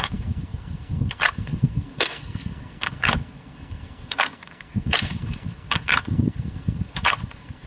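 Airsoft pistol firing about a dozen sharp, light pops, several in quick pairs, with a low rumble of wind on the microphone underneath.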